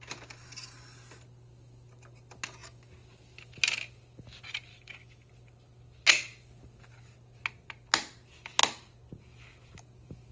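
Irregular clicks and sharp plastic snaps as a DVD is handled at the player and put into its plastic keep case, which is then closed; the sharpest snap comes a little past the middle, with several more near the end.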